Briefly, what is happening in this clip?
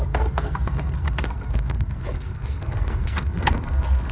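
A 2019 Ram truck's plastic rear door trim panel being handled and fitted back onto the door: scattered clicks and knocks of plastic against the door, over a steady low hum.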